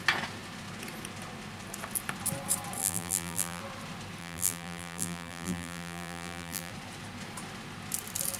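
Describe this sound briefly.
A glued-in Huawei P Smart battery being pried off its strong adhesive tape: scattered small clicks and taps of fingers and a metal tool on the phone.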